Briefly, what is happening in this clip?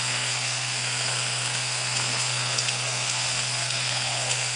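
Steady rain falling, an even hiss with scattered sharp ticks of individual drops.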